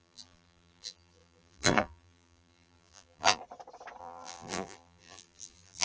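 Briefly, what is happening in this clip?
Steel punch and long nails being set down on wooden planks.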